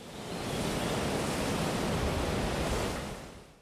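A steady rushing noise that swells in over the first second, holds, and fades out near the end.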